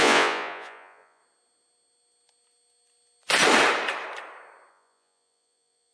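Two shots from an 1861 Remington-Elliot Old Model Army .44 cap-and-ball percussion revolver, about three and a half seconds apart, each followed by an echo that dies away over about a second.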